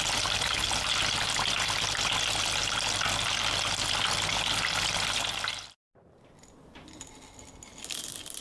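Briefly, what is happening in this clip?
Chicken pieces deep-frying in a pot of hot oil.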